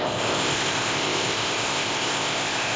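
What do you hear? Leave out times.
Heavy drilling machine cutting into a steel housing with a large core cutter.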